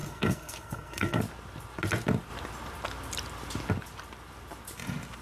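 Metal fork clinking and scraping against a ceramic baking dish while scooping up gravy-soaked fries and cheese curds: a few short clusters of sharp taps and one lone tap near the end.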